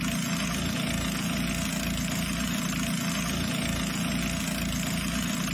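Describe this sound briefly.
Small engine-driven water pump running steadily: a low, throbbing engine drone.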